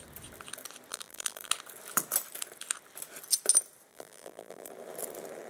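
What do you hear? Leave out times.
Stainless-steel watch case and link bracelet clinking and clicking as the watch is handled and its case back is taken off, in two spells of sharp metallic clicks.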